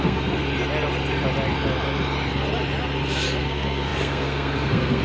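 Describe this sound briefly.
A truck engine idles steadily.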